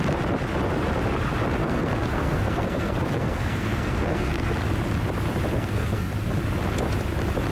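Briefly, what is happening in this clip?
A Jeep's engine running at a steady speed while driving, with heavy wind buffeting the microphone throughout.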